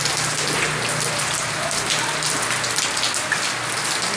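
Heavy rain falling steadily: an even hiss with many sharp ticks of drops landing close by.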